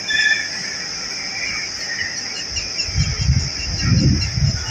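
Outdoor ambience of insects shrilling steadily and birds chirping. Irregular low rumbles come in during the second half.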